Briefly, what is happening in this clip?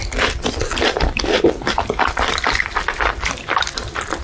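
Close-miked bites and chewing of crunchy fried chicken coated in crushed cheese-ball crumbs, a dense run of crackling crunches.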